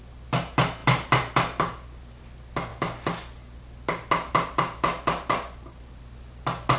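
A mallet tapping a wood chisel as it chops into a block of wood. The taps come in quick runs of three to seven, about four a second, with short pauses between runs. Each is a light knock.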